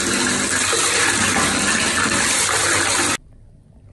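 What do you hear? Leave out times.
Bathtub tap running full, water gushing into a filling tub.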